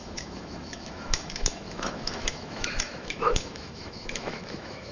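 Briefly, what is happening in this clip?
Carabiners and quickdraws clinking on a rock climber's harness as he moves up the wall.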